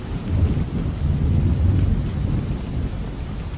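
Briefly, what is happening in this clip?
Heavy rain falling steadily.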